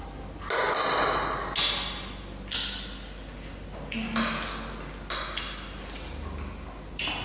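Metal spoon clinking and scraping against a ceramic plate while rice is scooped up. There is a series of sharp clinks with a brief ring, the loudest about half a second in.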